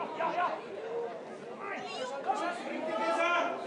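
Several voices of spectators and players talking and calling out over one another at a football match, with one loud, drawn-out shout near the end.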